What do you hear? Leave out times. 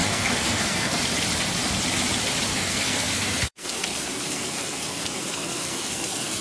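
Rushing water of a rocky stream tumbling down a cascade and a small waterfall: a steady, even rush.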